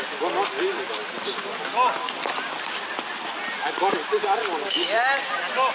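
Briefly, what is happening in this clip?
Irregular sharp knocks of hard cricket balls at net practice, striking bats, the pitch and the netting a dozen or more times, over distant voices.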